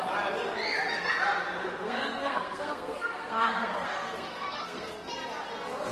Soundscapes > Indoors
4- Crianças brincando na escola - Kids playing on school (brazilian portuguese)
Áudio gravado no Colégio Objetivo de Botafogo, na cidade do Rio de Janeiro (Rua Álvaro Ramos, n° 441) no dia 6 de outubro de 2022. Gravação originalmente feita para o documentário "Amaro: O Colégio da Memória", sobre o vizinho Colégio Santo Amaro, que fechou durante a pandemia. Áudio curto, testando volume de captação, de crianças brincando e conversando, relativamente perto do microfone. Vozes de adultos (inspetores) aparecem ocasionalmente. Foi utilizado o gravador Zoom H1N. // Audio recorded at the Objetivo School in the Botafogo neighborhood, in Rio de Janeiro, on the october 6th, 2022. Recording originally made for the brazilian documentary feature film "Amaro: The School in Our Memory", which tells the story of the Santo Amaro School, also located in Botafogo, but closed during the pandemic. Short audio, testing the recording volume. Children talking and playing on school yard, relatively close to the microphone. Made with Zoom H1N's internal mics.